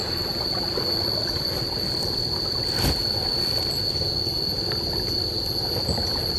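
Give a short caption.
Kayak on a river: water trickling and lapping around the hull under a steady high-pitched whine.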